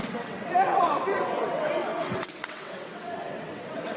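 Sharp slaps of kickboxing kicks and punches landing on gloves and protective padding: one near the start and two close together about two and a half seconds in. Spectators shout, loudest about a second in.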